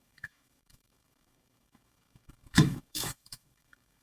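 Two short hisses of a Liquid Wrench aerosol spray about three seconds in, lubricating the dry rear bearing of a 1980s Wards Signature box fan motor, with a few faint clicks of handling before them.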